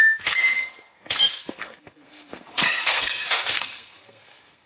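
Pistol-caliber carbine shots, many followed by a short metallic ring of steel targets being hit. Three spaced shots come first, then a quick string of about five shots near the middle.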